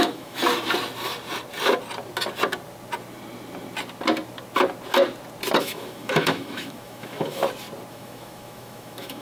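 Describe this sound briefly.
Plastic outer shell of a Verizon CR200A 5G gateway being slid back over its internal chassis by hand.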